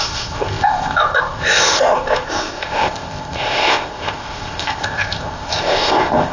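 Brief giggles and breathy voice sounds, then soft mouth noises of biting and chewing as two girls eat whipped-cream cake face-first, with no hands.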